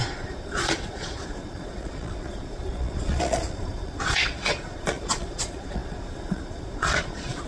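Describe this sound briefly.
Paring knife cutting strawberries in half on a plastic cutting board: a scatter of light, irregular taps and clicks as the blade goes through the fruit and meets the board.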